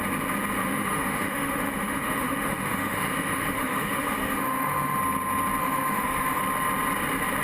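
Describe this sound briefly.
Off-road buggy's engine running steadily.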